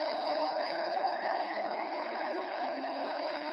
Sound effects > Vehicles
tram accelerating3
Sound of a a tram accelerating from tram stop in Hervanta in December. Captured with the built-in microphone of the OnePlus Nord 4.
field-recording, track, traffic